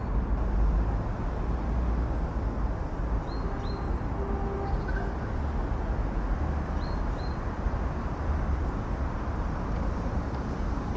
I just wonder how little birdies can live in this machine hell. Recorded at the centre of capital, amongst the pillars of operahouse
10 February, 13:30